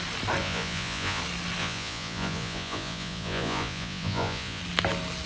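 Halved Brussels sprouts sizzling in butter and oil in a skillet, tossed with a utensil that scrapes the pan, with a sharp tap about five seconds in.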